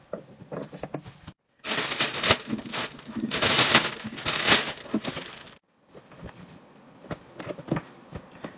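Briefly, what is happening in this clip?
A string of short household handling sounds, cut together: scattered taps, clicks and soft knocks of items being handled and set down.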